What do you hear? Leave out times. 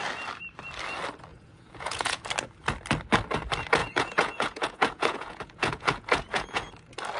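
Dried kernel corn shaken out of a small plastic bottle into a plastic gallon jug: swishes.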